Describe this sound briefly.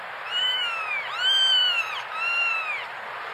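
Kitten mewing.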